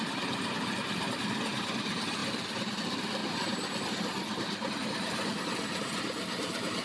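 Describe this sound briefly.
John Deere 5075E tractor with a mounted Balkar combine harvester, its diesel engine and machinery running steadily and loudly.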